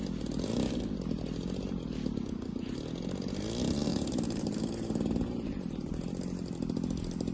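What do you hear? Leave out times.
Engine of a large-scale radio-controlled Pitts Special model biplane running as it taxis, its pitch rising and falling with the throttle and slowly fading as it moves away.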